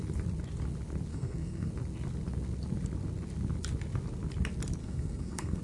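Fire crackling: a steady low rumble with sparse sharp pops and snaps, several of them in the second half.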